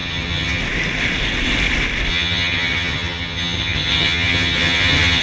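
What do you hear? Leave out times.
Snowboard sliding and carving over groomed, packed snow, a steady scraping hiss mixed with wind on the microphone, building gradually as speed picks up.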